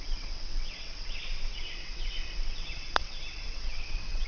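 A putter strikes a golf ball once: a single sharp click about three seconds in. Birds chirp throughout, over a steady high-pitched tone and a constant low rumble.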